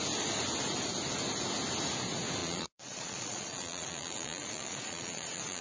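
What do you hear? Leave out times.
Steady rush of a waterfall and stream in flood, swollen by heavy rain and snowmelt.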